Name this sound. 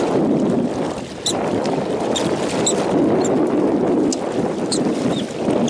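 mink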